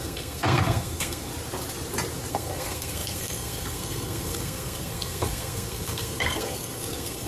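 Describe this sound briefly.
Paneer pieces sizzling in shallow oil in a pan.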